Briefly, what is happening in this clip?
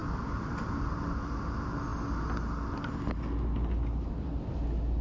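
Tokyo Metro Marunouchi Line subway train running, a steady rumble and hiss of wheels on rail.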